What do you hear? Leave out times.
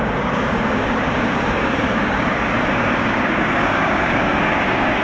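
Boeing 777-300ER's twin GE90 turbofans running at low power as the airliner rolls out and taxis after landing.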